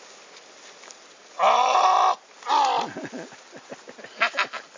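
A loud, drawn-out cry about one and a half seconds in, followed by a shorter cry that falls in pitch and another brief cry near the end.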